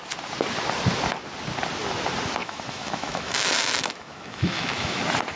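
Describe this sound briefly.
Aerial fireworks going off: about eight sharp bangs at irregular intervals over a steady crackling hiss.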